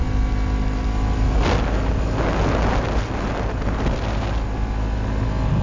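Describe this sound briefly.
Yamaha Rhino side-by-side's engine running steadily under way on a gravel road.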